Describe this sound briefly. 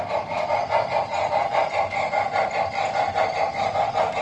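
O scale model geared steam locomotive's sound system chuffing in a fast, steady rhythm as the train runs.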